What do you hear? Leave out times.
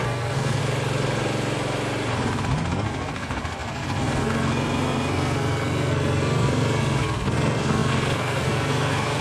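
Engine of a home-built mini skid steer loader running steadily under way.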